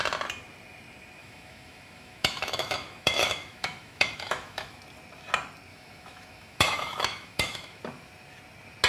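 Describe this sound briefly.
Metal spoon scraping and clinking against the inside of a stainless-steel frying pan in four short bouts with quiet gaps between them, scraping out a thick sour-cream gravy.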